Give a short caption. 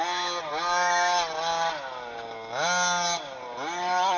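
Two-stroke petrol engine of a 1/5-scale RC buggy, with a reed-valve crankcase and tuned pipe, revving up and dropping back again and again as the throttle is worked around the track, heard from some distance.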